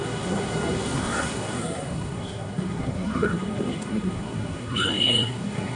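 Puppy whimpering: short rising-and-falling whines every second or two over steady street traffic noise. A brief horn-like toot sounds about five seconds in.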